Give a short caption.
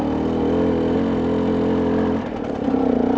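Dirt bike engine running as the bike is ridden along a trail, its pitch rising and falling with the throttle.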